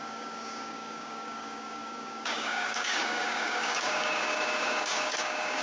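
HP LaserJet Pro 400 color laser printer starting its power-on cycle: a steady fan hum, then about two seconds in its drive motors start with a clack and a whir, a second motor tone joins about a second later, with scattered clicks. The machine turns its mechanism but, with its toner transfer belt torn, does nothing more.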